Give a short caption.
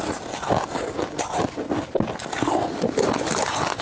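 Biting and crunching of fluffy frost ice: sharp crisp crunches scattered throughout.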